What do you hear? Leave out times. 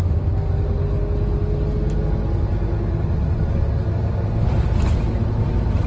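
Scania N230UD double-decker bus being driven hard: its five-cylinder diesel engine and ZF automatic gearbox pulling with a deep steady rumble inside the bus.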